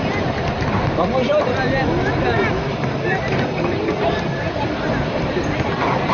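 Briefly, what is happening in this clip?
Spectators chattering around a basketball game, several voices overlapping at a moderate level with no one voice standing out.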